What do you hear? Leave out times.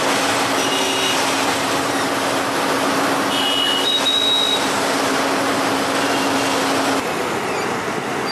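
Engine of a crowded river car ferry running with a steady hum.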